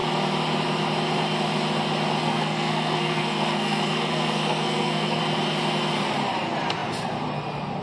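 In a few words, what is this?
engine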